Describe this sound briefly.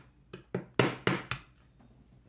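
Locking pliers working rivets out of a 2015 MacBook Pro's aluminium top case.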